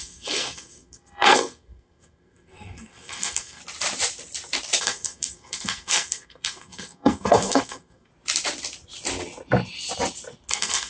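Vinyl wrap film crinkling and crackling as it is handled and pressed onto a plastic car interior trim piece, with a few sharp snaps. Near the end a heat gun switches on with a steady hiss and a rising whine.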